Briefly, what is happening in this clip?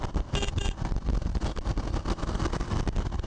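Riding noise on a KTM Duke 390: loud wind buffeting on the microphone over the running engine.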